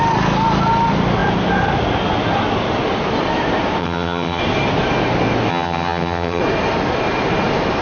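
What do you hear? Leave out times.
Several people talking over a steady noisy din.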